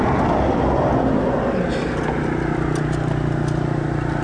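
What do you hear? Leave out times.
Road vehicle noise.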